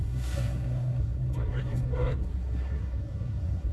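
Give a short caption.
Steady low drone of a car's engine and tyres heard from inside the cabin while driving.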